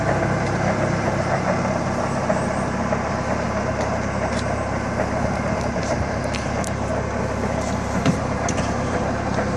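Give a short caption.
FV180 Combat Engineer Tractor's diesel engine revved several times, its pitch rising and falling.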